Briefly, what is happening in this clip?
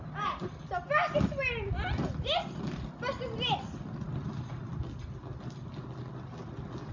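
Children's voices calling out and squealing as they play on a backyard trampoline, with a few sharp knocks among them.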